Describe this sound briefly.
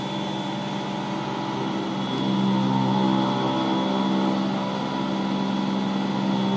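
Haas VF-6 50-taper CNC mill's spindle and milling cutter cutting 4140 pre-hardened steel under flood coolant, a steady machine hum and cutting note over coolant spray hiss.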